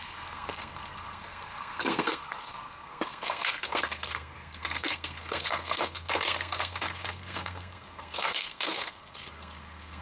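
Hard plastic fishing lures and their metal treble hooks clattering and clinking as someone rummages through a box of them: a run of sharp clicks and rattles starting about two seconds in, over a low steady hum.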